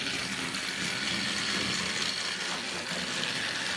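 Battery-powered Thomas & Friends Rebecca toy engine running around plastic track: the steady whir of its small electric motor with the rattle of its wheels on the track.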